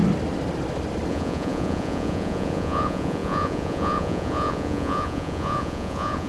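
A bird giving a short, repeated call note about twice a second, nine times in a row, starting about two and a half seconds in, over a steady low rumble.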